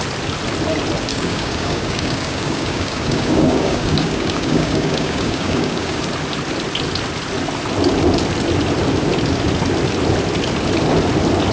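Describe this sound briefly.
Heavy rain pouring steadily onto the ground and leaves during a summer thunderstorm. Rolls of thunder rumble through it several times.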